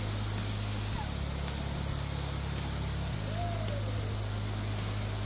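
Whitewater river rapids rushing steadily.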